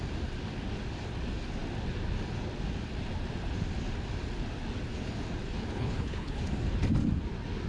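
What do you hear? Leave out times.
Wind buffeting the microphone while riding a bicycle, a steady low rumble.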